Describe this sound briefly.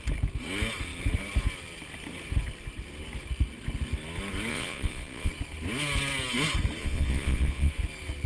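KTM 200 XC two-stroke dirt bike engine revving up and down again and again as it is ridden over rough trail, heard close through a helmet camera. Frequent thumps come from the bike jolting over rocks and roots.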